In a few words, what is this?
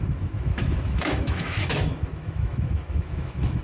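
oven rack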